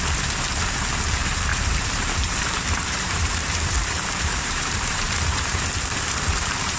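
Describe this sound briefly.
Heavy rain falling on the open sea surface: a steady, dense hiss of drops on water, with a low rumble underneath.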